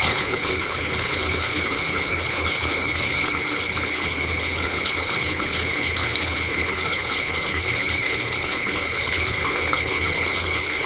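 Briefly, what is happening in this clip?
Chicken curry simmering and bubbling in a pan on a gas burner.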